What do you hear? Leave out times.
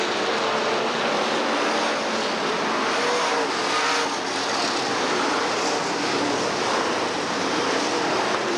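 Dirt late model race cars' V8 engines running hard at racing speed around a dirt oval, a steady wall of engine noise whose pitch rises and falls as the cars pass and change speed. The sound comes through the hiss and muddiness of an old VHS tape recording.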